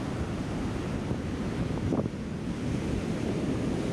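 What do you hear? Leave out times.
Pacific Ocean surf breaking and washing up the beach in a steady rush, with wind buffeting the microphone.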